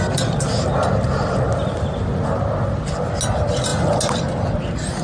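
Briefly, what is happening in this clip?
A stainless steel dog water bowl clinking and clanking as a puppy paws at it and tips it over on the grass: a few sharp metal clinks.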